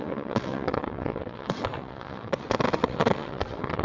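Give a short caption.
Fireworks display: aerial shells launching and bursting in rapid succession, a continuous barrage of sharp bangs over dense crackling.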